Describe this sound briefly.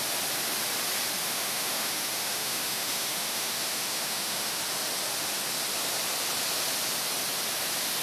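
A tall waterfall making a steady rush of falling water, with no break or change.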